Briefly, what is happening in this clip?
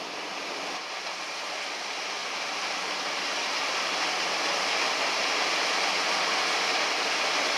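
Crushed ice running through an ice-loading machine and its chute into a fishing boat's hold.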